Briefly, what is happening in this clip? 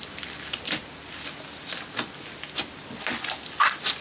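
Hands squeezing, stretching and folding a glossy glitter slime: irregular wet clicks and crackles.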